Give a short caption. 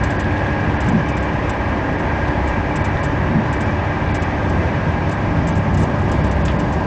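Running noise of a moving passenger train heard from inside the carriage: a steady rumble with a few constant hums and occasional light clicks.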